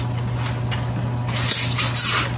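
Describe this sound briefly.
Packing wrap being pulled and rustled off an office chair's metal five-star base: a few short scratchy rustles.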